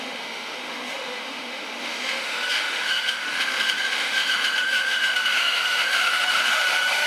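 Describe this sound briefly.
Bandsaw running with its blade cutting through a thick wooden block: a steady whine over a rasping cut.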